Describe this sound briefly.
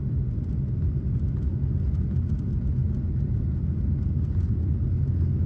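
Jet airliner's engines at takeoff power, heard from inside the cabin: a loud, steady low rumble with a faint high whine above it.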